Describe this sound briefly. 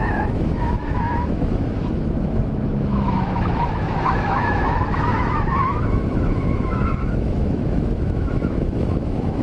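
Scion FR-S's flat-four engine revving up and falling back as the car is driven hard through an autocross course, with the tires squealing in several bursts through the corners. Heavy wind and road rumble come through the camera mounted on the car's side.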